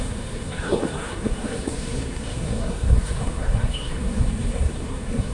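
A futsal ball is struck on an artificial-turf pitch, a sharp kick right at the start and a lighter one about a second in, amid the dull thuds of players' feet. Faint bird chirps are in the background.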